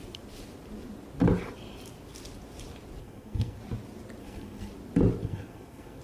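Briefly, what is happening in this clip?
Wooden spoon stirring rice and sauce in a stainless steel pan.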